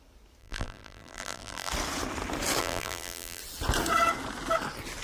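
A downhill mountain bike coming down a dirt trail and passing close, its knobby tyres rushing and crunching over dry leaves and loose dirt, louder as it nears, with a sharp knock about three and a half seconds in.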